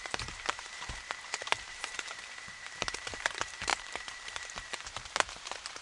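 Rain tapping on the tent fabric in irregular drops, mixed with a knife cutting bell peppers on a plate. A faint steady high whine runs underneath.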